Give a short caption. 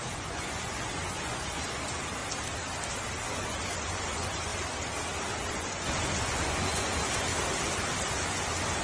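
Steady rain falling on a roof.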